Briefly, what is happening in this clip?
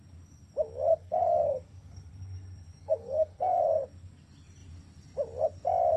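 Spotted dove cooing.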